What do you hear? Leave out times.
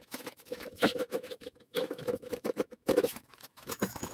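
Korean won paper banknotes being handled and flipped through by hand, with crisp rustling and crackling of the notes and the binder's plastic pocket sleeves.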